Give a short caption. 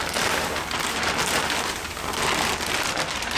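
Clear plastic wrapping crinkling as it is pulled off a rolled-up rug.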